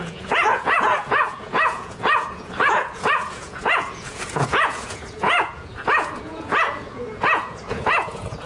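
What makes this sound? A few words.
dog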